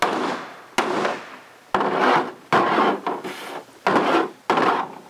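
Small hatchet chopping repeatedly into a hard, woody mushroom on a plastic folding table: about eight strokes, one every three-quarters of a second or so, each a sharp knock that trails off briefly.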